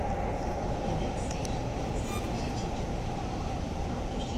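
Keihan Railway limited express train running at speed through a tunnel, heard from inside the carriage: a steady, loud rumble of wheels and running gear.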